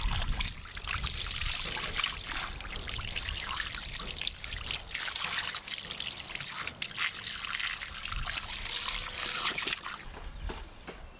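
Water running from a garden hose, splashing over whole trout and onto brick paving as they are rinsed by hand. A steady splashing hiss that stops near the end.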